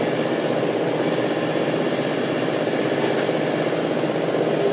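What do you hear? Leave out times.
Steady mechanical rumble of machinery running.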